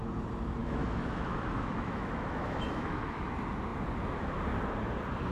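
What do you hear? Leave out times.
Road traffic noise, a steady rush of passing vehicles.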